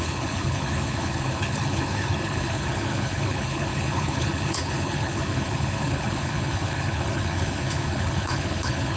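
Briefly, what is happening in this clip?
A poori deep-frying in hot oil in a steel saucepan, over a loud, steady low hum. A few light clicks come from the slotted spoon against the pan as the poori is turned.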